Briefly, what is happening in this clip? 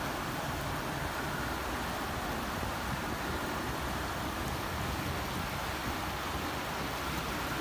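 Steady rush of a fast-flowing river running over shallow rapids.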